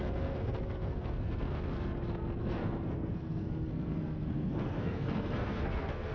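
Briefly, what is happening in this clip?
Sport motorcycle engine running at highway cruising speed, its note holding steady and creeping slightly higher, under heavy wind rush on the rider's microphone.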